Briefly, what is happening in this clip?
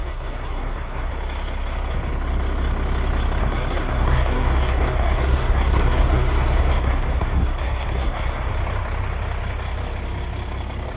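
DAF XF 105.460 tractor unit's 12.9-litre six-cylinder PACCAR MX diesel idling steadily with a low hum.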